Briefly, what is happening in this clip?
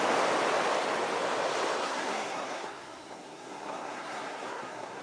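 Ocean surf: waves washing in and drawing back.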